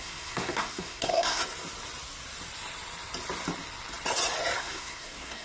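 A metal spoon stirring and scraping raw chicken pieces through frying masala in an open aluminium pressure cooker, with irregular scrapes against the pot over a steady sizzle.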